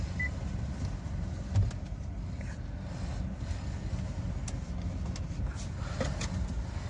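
Steering of a 2016 Hyundai i20 Active being turned back and forth at standstill, with a rasping 'khir-khir' noise from the steering column and a single knock about one and a half seconds in. The steering is going hard, which the mechanic puts down to a failing electric power-steering column motor.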